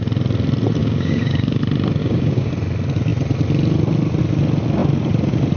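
Motorcycle engines running steadily while riding along, a continuous even drone.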